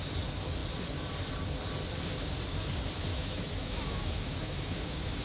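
Compressed-air gravity-feed spray gun spraying red candy paint onto a car taillight lens: a steady, even hiss of air and atomised paint.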